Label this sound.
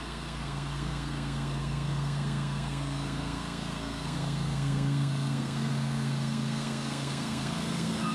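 mini loader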